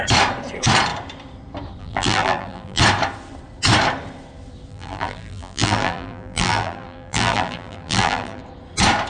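About eleven hard hammer blows on steel, each with a short ringing tail, mostly less than a second apart with a pause midway: beating on a seized bolt of a cultivator's stabilizer disc to knock it free.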